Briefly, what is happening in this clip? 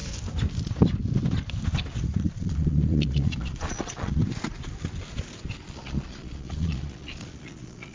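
Young Quarter Horse filly moving through tall grass, her hoofbeats thudding with grass rustling.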